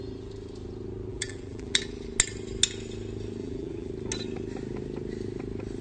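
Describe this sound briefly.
Distant CC201 diesel-electric locomotive idling, a steady low drone.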